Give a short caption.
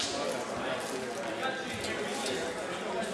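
Chatter of several people talking at once.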